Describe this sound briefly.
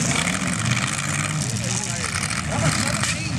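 Several demolition derby cars' engines revving hard and running together, pitch rising and falling as they accelerate and back off.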